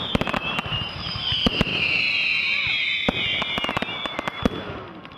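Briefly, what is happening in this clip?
Firework display going off: a rapid string of sharp bangs and crackles from bursting shells.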